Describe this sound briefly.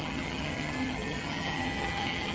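24-volt brushless DC motor spinning up as its accelerator pedal is pressed.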